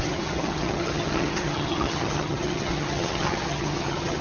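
Water splashing and sloshing as a man runs through waist-deep pool water, driving his arms and legs against it. A steady low hum sits underneath.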